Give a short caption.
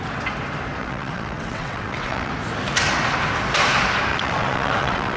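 Ice hockey play.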